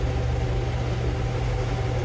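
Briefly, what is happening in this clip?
Steady low hum of a running air fryer's fan.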